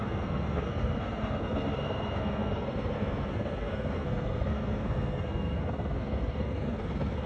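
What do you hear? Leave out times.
Rescue helicopter hovering over the sea, its rotor running steadily, with a thin steady high tone over it.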